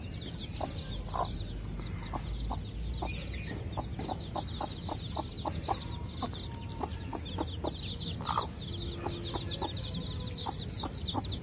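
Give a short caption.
Desi hen clucking repeatedly while her chicks peep without pause in a dense, high-pitched chorus.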